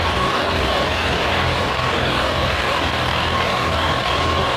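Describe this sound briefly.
Fiat 480 tractor's three-cylinder diesel engine running steadily under load, belt-driving a threshing machine as it is fed sheaves. The engine's low pulse runs under the thresher's dense whir and a steady high whine that wavers slightly.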